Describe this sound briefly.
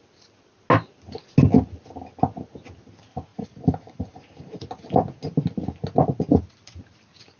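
Old Dacia alternator being taken apart by hand: scattered metal clinks, scrapes and knocks as the brush holder, end housing and rotor are handled.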